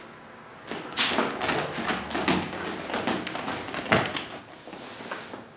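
Bare feet and bodies scuffing and thudding on a foam wrestling mat: a cluster of sharp knocks and scuffs from about half a second in, the loudest a thump near the end of the cluster.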